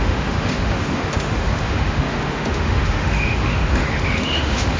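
Outdoor background: a steady low rumble with scattered light clicks, and a few short bird chirps in the middle.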